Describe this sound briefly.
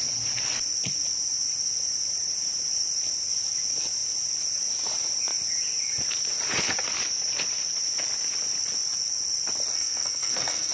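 A chorus of insects shrilling in a continuous high-pitched drone. A few brief knocks or rustles cut through it.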